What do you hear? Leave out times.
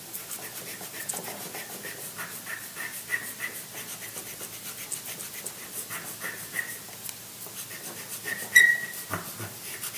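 Yellow chalk scratching on black paper in many short, quick strokes as an area is colored in.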